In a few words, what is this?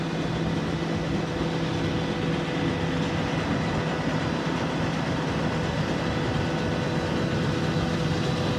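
truck engine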